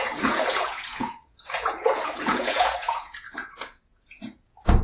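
Water splashed onto the face with the hands, two long splashes, rinsing off shaving lather, followed by a few small splashes and drips and two dull thumps near the end.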